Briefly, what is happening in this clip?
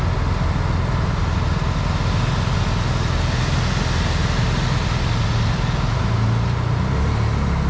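An engine running steadily with a heavy low rumble.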